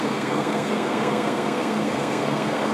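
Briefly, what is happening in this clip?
Steady hum and hiss of room air conditioning: an even rush of air with a constant low tone beneath it.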